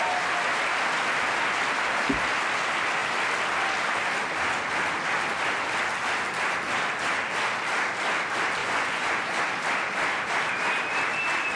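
Large theatre audience applauding, a dense steady clapping that becomes more rhythmic in the second half.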